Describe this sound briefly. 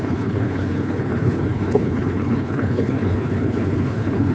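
A steady low rumble with a faint hum runs throughout. A few light knocks come from a wooden spatula against an aluminium pan as the stir-fry is turned.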